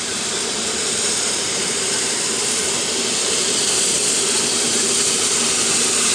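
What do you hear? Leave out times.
Peppercorn A1 Pacific steam locomotive 60163 Tornado drawing into the station.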